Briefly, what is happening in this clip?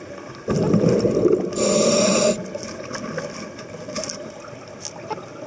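Scuba regulator breathing underwater.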